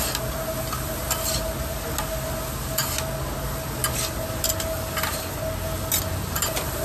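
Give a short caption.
Two metal spatulas scraping and clinking on a steel griddle as corn kernels are stirred and tossed, with the kernels sizzling on the hot plate. Irregular sharp scrapes and taps over a steady hum.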